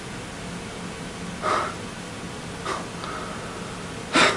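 A man breathing out through his nose in three short breaths, the last and loudest near the end, over a faint steady hum.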